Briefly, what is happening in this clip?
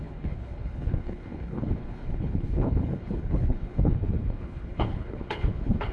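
Wind buffeting the microphone over a steady low rumble.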